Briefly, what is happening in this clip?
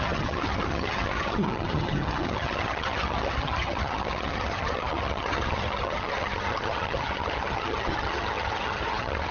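Steady rushing outdoor noise with repeated low rumbles of wind on the microphone.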